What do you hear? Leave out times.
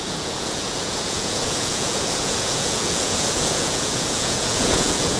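Airflow rushing over the camera's microphone on a paraglider in flight.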